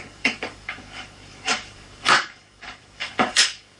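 Plastic and metal parts of an Aircraft Powerglide floor cleaner's pole clicking and knocking as the sections are fitted together: a run of light clicks, then two louder snaps a little past halfway and near the end.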